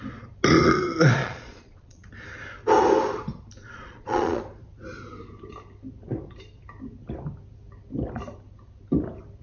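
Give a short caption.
A person chugging a drink from a large glass beer stein.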